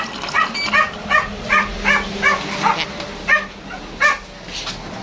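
A dog barking in a quick run of about ten short barks, two to three a second, stopping about four seconds in.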